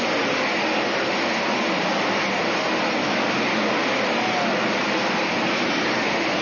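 A field of dirt-track race cars running at racing speed on the oval, heard as a loud, steady drone of many engines at once with no single car standing out.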